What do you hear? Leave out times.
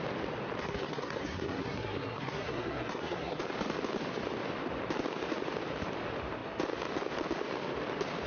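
Fireworks display: aerial shells bursting in a continuous barrage, a dense, unbroken run of sharp bangs in quick succession.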